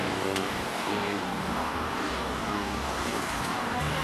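Road traffic: motor vehicle engines running close by on a street, with a steadier low engine note coming in about three and a half seconds in.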